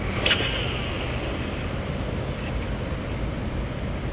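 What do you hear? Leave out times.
Steady low wind rumble on the microphone.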